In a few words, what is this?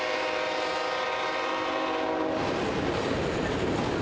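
freight train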